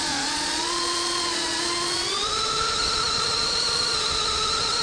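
FPV quadcopter's brushless motors and propellers whining, heard from the drone's onboard camera. The pitch climbs a little about two seconds in and then holds higher as throttle is added.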